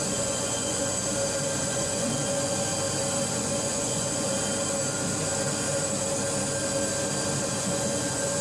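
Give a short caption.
CNC milling machine spindle cutting an insole blank, running steadily with its dust extraction: a constant whine of several steady tones over a rushing noise, with no let-up.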